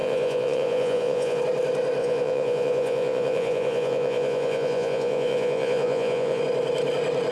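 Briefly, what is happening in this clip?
Hydraulic pump of a large-scale radio-controlled Caterpillar excavator running with a loud, steady hum as the tracked model drives and slews.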